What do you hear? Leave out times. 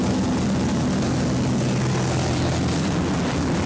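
Small survey aircraft's engine droning steadily, heard inside the cabin.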